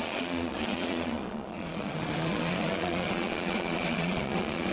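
V24 engine running and revving: the exhaust note dips briefly about one and a half seconds in, then climbs and holds strong.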